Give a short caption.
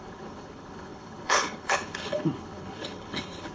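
Metal hand tools clinking against engine parts.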